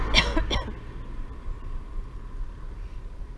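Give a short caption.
Wind rumbling on the microphone during a bicycle ride.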